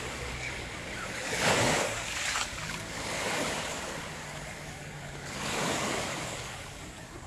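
Small sea waves breaking at the shoreline and washing up over sand and fine pebbles, with a loud wash about one and a half seconds in and a second, softer one about five and a half seconds in.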